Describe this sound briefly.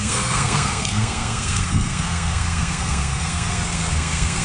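Off-road 4x4 engine working under load, its revs rising and falling over and over as the vehicle crawls over rocks.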